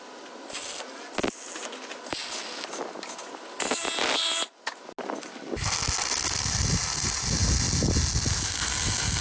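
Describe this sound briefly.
MIG wire-feed welding arc on steel, welding a new trunnion ball mount into place.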